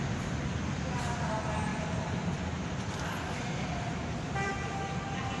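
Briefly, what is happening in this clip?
Steady low rumble of street traffic.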